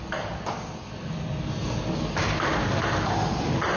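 Table tennis ball striking the bats and the table during a point: a handful of sharp ticks spaced unevenly, the loudest near the end.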